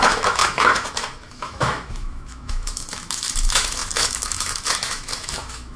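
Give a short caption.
Wrappers of 2020-21 O-Pee-Chee Platinum hockey card packs being torn open and crumpled, in irregular bursts of crinkling and tearing with the odd sharp click of handling.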